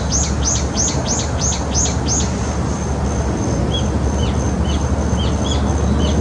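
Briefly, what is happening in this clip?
Birds chirping on and off in short high notes.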